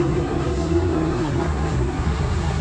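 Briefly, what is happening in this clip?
Car engine and road noise heard from inside a moving car with a window open.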